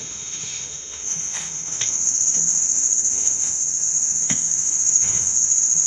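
Crickets trilling steadily at a high pitch, with a few faint clicks now and then.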